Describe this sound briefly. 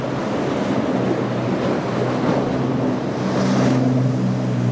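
Breaking surf and wind on the microphone.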